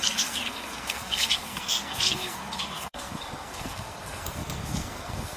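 Two goats butting heads: a sharp knock right at the start, with small birds chirping repeatedly over the pen. After a short dropout about two and a half seconds in comes low rustling and shuffling on straw.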